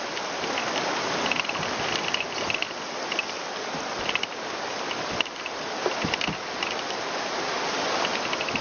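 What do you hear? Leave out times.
Whitewater of a shallow, rocky river rapid rushing and splashing around a small boat, with scattered sharp knocks and an intermittent high-pitched squeaking.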